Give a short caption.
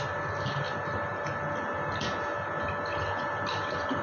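Steady hum of a window air conditioner.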